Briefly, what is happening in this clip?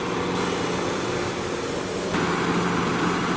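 Kubota M6040SU tractor's diesel engine running steadily under load while it drives a rotary tiller through deep, wet mud.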